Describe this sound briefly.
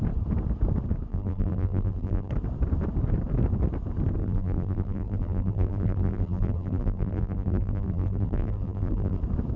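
Wind buffeting the microphone of a camera riding on a racing bicycle at speed, a dense rumbling rush.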